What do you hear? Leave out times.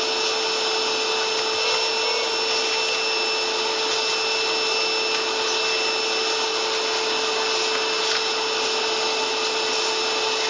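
Vacuum cleaner running steadily, a rush of air with a steady whine. Its hose nozzle is sucking dirt out of the inside of a laser printer.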